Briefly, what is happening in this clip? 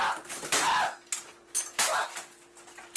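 A man yelling in a rage and hitting and smashing things.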